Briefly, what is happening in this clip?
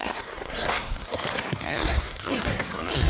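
Riding gear being handled: a string of short rasping, zip-like strokes and fabric rustling as a motocross glove is worked on.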